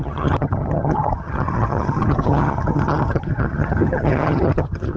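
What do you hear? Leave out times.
A person falling off an inflatable paddle board into the water.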